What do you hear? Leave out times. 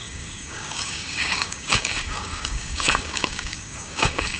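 A long-handled hoe striking into soil.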